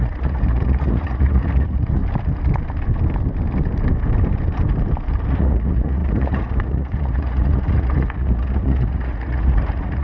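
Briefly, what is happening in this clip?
Mountain bike rolling fast down a loose, rocky dirt trail: the tyres crunch over stones and the bike rattles, under steady wind buffeting on the microphone.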